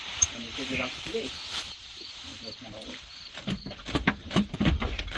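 Knocks and clunks of metal parts being worked as a van's manual gearbox is pried back off the engine by hand, a quick run of them in the second half. Crickets chirp steadily behind.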